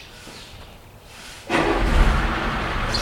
Herxheim bei Landau (Pfalz), Deutschland - Morgenstimmung in Hayna
Eine Straße wird gefegt. Ein Getränkelieferant entlädt seinen Wagen. Ein LKW fährt vorbei- Vogelgezwitscher.
Germany